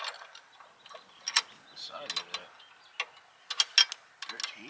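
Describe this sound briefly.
Small, scattered metal clicks and taps of a nut, bolt and wrench being handled while a locking nut is fitted behind a hood strut's mounting stud.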